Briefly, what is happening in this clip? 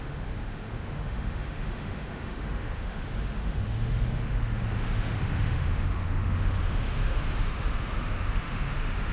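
Wind rushing over a camera microphone while riding, with the hiss of tyres on a wet, slushy street and the low rumble of traffic.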